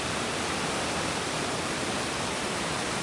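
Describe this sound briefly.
Whitewater pouring over a rocky ledge drop and through rapids: a loud, steady rush of falling water.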